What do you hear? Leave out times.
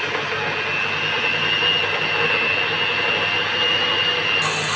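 Electric mixer running steadily, its beaters creaming butter and sugar until fluffy.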